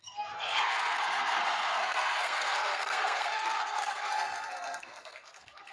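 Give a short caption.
Gym crowd cheering a basket.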